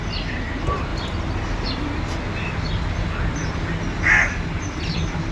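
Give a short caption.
Birds chirping with short, scattered high calls over a low background hum.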